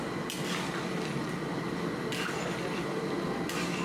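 A metal ladle knocks three times against a large pot of boiling chicken curry, over a steady rushing noise from the boiling pot.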